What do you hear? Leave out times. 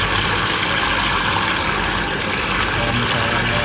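High-speed dispersing mixer running, its blade churning liquid in a bucket, with a steady high-pitched whine from the motor drive over a rushing, water-like noise.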